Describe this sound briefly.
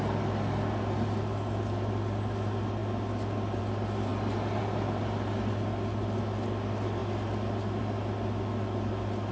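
A steady low mechanical or electrical hum, like a running motor or appliance, with a few faint light clicks.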